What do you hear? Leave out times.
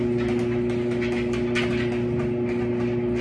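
Treadmill motor running with a steady electric hum.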